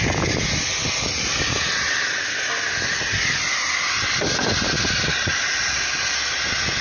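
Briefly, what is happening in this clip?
A pneumatic impact wrench fires several short bursts of hammering on the fittings of a semi truck's rear air spring. A steady hiss of escaping compressed air runs underneath.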